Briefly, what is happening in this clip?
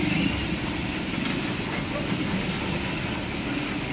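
Steady rumbling background noise with a low hum and a hiss, holding at about the same level throughout, with no speech.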